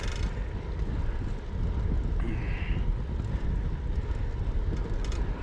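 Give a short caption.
Wind buffeting the microphone of a camera on a moving bicycle, a steady low rumble.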